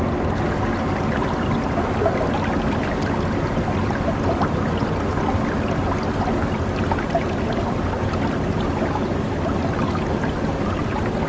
松浦里, Yuli Township - Stream
Stream, Traffic Sound, Irrigation waterway
Zoom H2n MS+ XY
Yuli Township, Hualien County, Taiwan, 8 October 2014, ~17:00